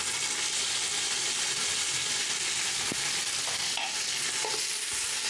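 Freshly added tomatoes and fried onions sizzling in hot oil in a stainless steel pot, a steady frying hiss. A few faint clicks come about two and a half to four and a half seconds in.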